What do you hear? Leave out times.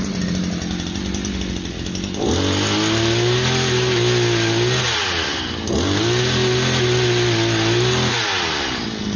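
Small petrol engine of a multi-tool pole chainsaw idling.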